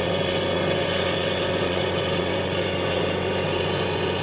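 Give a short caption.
Case IH Puma 225 CVX tractor on Soucy tracks, its six-cylinder diesel running steadily under load while pulling a six-furrow plough through the soil. The engine tone falls slowly as the tractor passes.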